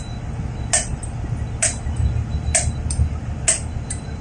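A hammer striking a steel drift, five evenly spaced sharp taps about one a second, driving a part into a pump housing during reassembly.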